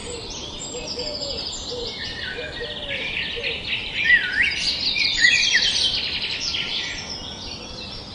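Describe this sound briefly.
Songbirds singing.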